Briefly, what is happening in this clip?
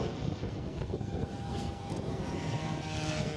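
Propeller-driven giant-scale radio-controlled model aircraft engine, a steady drone.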